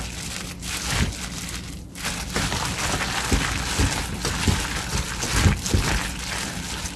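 Hand in a disposable plastic glove mixing chili-seasoned dried radish strips and pepper leaves in a stainless steel bowl: irregular crinkling of the glove and the sticky strips being squeezed and tossed, which dies away in the last second.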